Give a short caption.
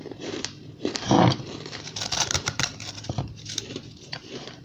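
Powdery freezer-frost ice crunching: fingers squeezing and scooping it in a glass bowl, and mouthfuls of it being chewed. The crunches come in irregular bursts of dense crackling.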